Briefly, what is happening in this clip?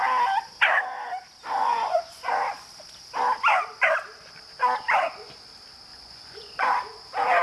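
Beagles baying on a rabbit's scent trail: short, bawling calls that come again and again at uneven gaps, the sound of hounds running a rabbit.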